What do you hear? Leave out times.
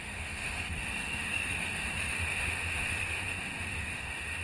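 Motorcycle engine running at road speed with wind rushing over the bike-mounted camera, a steady rumble and hiss.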